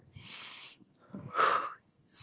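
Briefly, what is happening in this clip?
A woman's breathing in time with abdominal crunches.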